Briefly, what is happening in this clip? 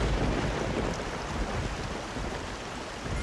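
Heavy rain falling steadily.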